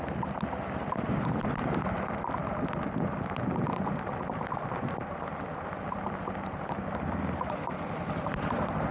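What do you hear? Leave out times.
Kawasaki KLE 250 motorcycle riding through heavy rain: a steady rumble of wind and rain on the microphone, with many small taps of raindrops.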